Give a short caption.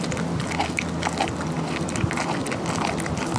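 A dog chewing and gnawing a whole chunk of raw green tripe.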